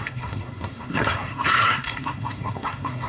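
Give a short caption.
Water splashing and sloshing as large chital (clown knifefish) are handled in a net in shallow water.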